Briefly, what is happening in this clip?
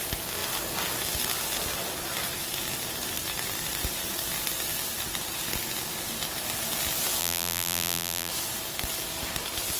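Flux-cored arc welding on carbon steel: the arc burns continuously with a steady crackling sizzle.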